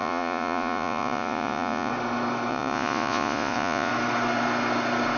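Steady electrical hum of a phase converter running to supply three-phase power, with the mixer itself standing still.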